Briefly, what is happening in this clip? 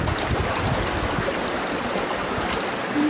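Steady rush of a forest stream running over rocks, with a few soft low knocks and scattered light clicks.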